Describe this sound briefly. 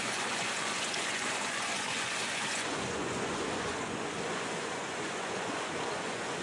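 Hot spring water bubbling and running over rock, a steady rush of water.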